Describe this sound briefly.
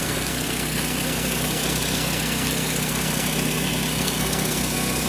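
An engine idling steadily, an even hum that holds the same pitch and level throughout.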